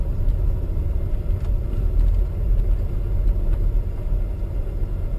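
Steady low rumble of a car driving: engine and road noise, with a few faint ticks.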